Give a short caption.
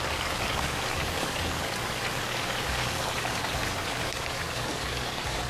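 Diced potatoes frying in a shallow layer of oil in a skillet: a steady sizzle with a few small pops.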